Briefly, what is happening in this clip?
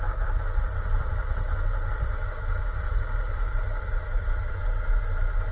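Underwater ambience: a steady drone from a distant boat motor carried through the water over a low rumble.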